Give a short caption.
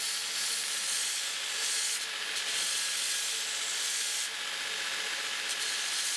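Belt grinder running with steel being ground against the belt.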